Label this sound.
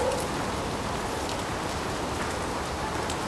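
ambience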